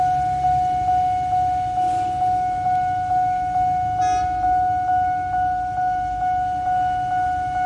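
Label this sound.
level crossing bell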